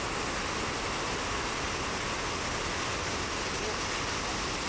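Water pouring through a dam's open spillway gates and churning below, a steady heavy rush.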